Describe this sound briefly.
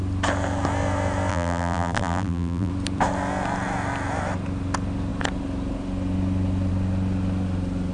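A steady low motor hum, engine-like, runs throughout.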